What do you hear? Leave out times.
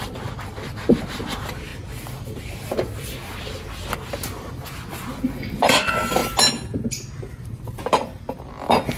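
A cloth rubbing and wiping the padded seat of a weight bench, with scattered knocks and thumps from the bench being handled.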